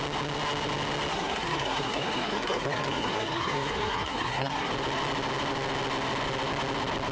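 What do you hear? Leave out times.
Honda VFR400's V4 engine running hard, recorded onboard, over steady wind rush. Its pitch sinks and climbs.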